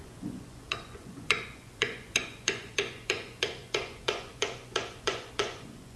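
About fourteen light, sharp taps, roughly three a second, seating a lathe spur center into the end grain of a square tzalam blank to mark its center.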